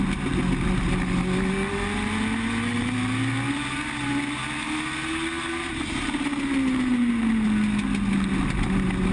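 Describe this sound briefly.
Legend car's Yamaha 1200 cc four-cylinder motorcycle engine, heard from inside the cockpit while racing laps on a short oval.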